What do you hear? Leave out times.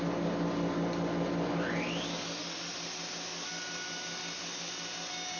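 A dust collector hums steadily.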